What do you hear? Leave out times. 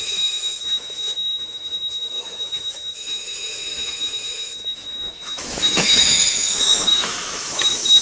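A steady, high whistle, the low-pressure warning whistle of a compressed-air breathing apparatus, signalling that the cylinder is running low.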